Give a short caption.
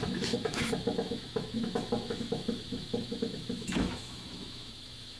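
GE refrigerator making a rapid, irregular knocking patter like a bongo drum after its door is closed.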